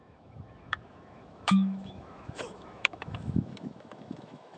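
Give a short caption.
Whisky drunk straight from a glass bottle.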